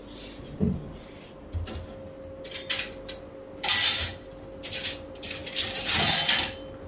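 A metal spoon and utensils clinking and scraping in several short bursts, the spoon working in an open tub of butter beside the pan. Under them runs a faint steady hum, likely from the induction cooktop heating the tawa.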